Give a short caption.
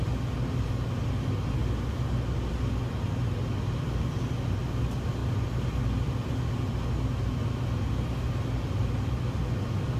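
Steady low hum of commercial bakery kitchen machinery: an even rumble with a few constant tones over it, unchanging throughout.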